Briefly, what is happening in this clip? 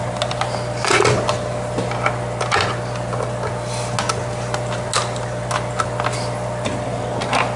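Plastic LEGO bricks clicking and knocking as a LEGO model truck is handled and turned over in the hands.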